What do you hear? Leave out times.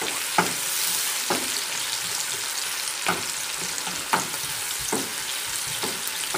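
Sliced onions, green chillies and whole spices sizzling steadily in oil in a non-stick frying pan as the onions brown.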